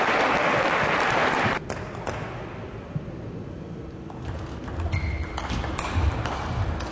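Audience applauding in a sports hall for about two seconds, cutting off suddenly. Then a table tennis rally: celluloid ball clicking off the bats and bouncing on the table.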